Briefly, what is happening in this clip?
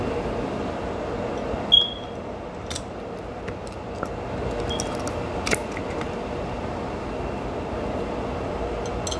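Silicone lid being stretched over the rim of a ceramic coffee mug: scattered light clicks and taps against the mug.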